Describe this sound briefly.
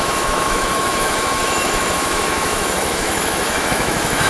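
Helicopter running steadily, rotor and turbine noise with a whine of steady tones and a faint regular low thud from the blades.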